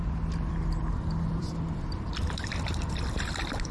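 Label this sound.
fish splashing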